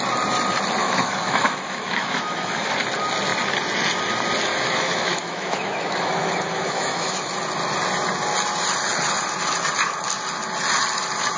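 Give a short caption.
Compact track loader running a forestry mulcher, its engine working under steady load while the spinning cutter head shreds buckthorn seedlings and brush.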